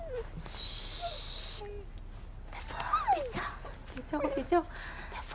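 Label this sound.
dog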